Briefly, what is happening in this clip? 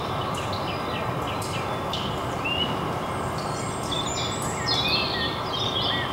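Small garden birds chirping, many short calls in quick succession, over a faint steady background noise.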